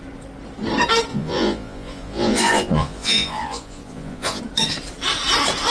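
A metal fork clinking and scraping against a ceramic plate as it cuts through a slice of cake, with several sharp clinks, the loudest about three and four and a half seconds in.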